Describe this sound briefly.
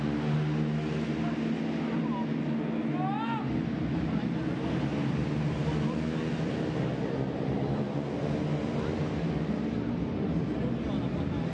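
Several small racing motorcycle engines running hard around a circuit, their pitch rising and falling as the bikes rev, shift and pass by.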